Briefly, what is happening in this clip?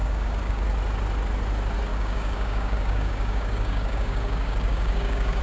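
Mercedes-Benz Actros 1848 tractor unit's 12.8-litre inline-six diesel idling steadily.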